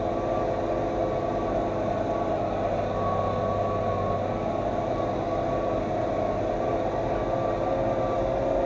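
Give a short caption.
Massey Ferguson 3115 tractor's diesel engine running steadily while pulling a tillage implement through stubble.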